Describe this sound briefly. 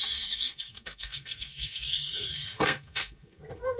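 Precision screwdriver turning out the small screws of a cordless soldering iron's plastic housing: faint scraping and small clicks.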